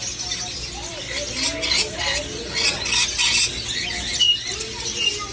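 Many caged parrots and parakeets calling at once, a busy chatter of squawks and chirps. Loud harsh screeches come in the middle, and short high chirps near the end.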